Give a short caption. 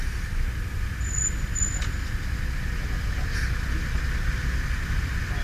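Muffled, steady low rumble of a Yamaha motorcycle running at low speed in traffic, as heard through an action camera's poor built-in microphone.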